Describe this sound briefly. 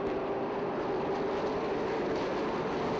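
Pavement late model race cars with crate engines running flat out around a short oval, a steady engine drone holding an even pitch.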